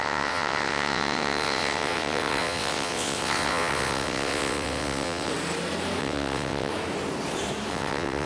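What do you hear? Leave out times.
Street traffic noise: motor vehicles running and passing.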